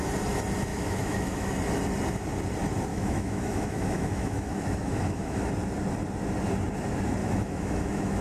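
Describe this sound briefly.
Steady engine and tyre rumble of a vehicle driving along a city road, heard from the moving vehicle.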